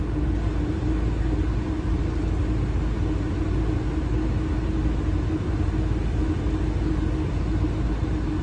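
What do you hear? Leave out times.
Steady flight-deck noise of a Boeing 737-800 on approach: a constant rush of air with a low steady hum underneath.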